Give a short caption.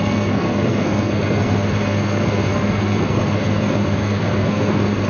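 New Holland 3630 Super Plus tractor's diesel engine running steadily under a constant throttle while driving on the road, a loud, even low drone heard from the driver's seat.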